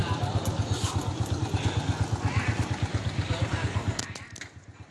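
Small single-cylinder four-stroke engine of a Honda Wave-type underbone motorcycle idling with an even, rapid pulse. Near the end it drops away for about a second, with a few sharp clicks, then comes back.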